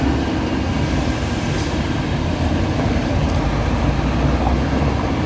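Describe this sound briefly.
Trenord passenger train running across the iron truss bridge's rail deck, a steady rumble of wheels on the track.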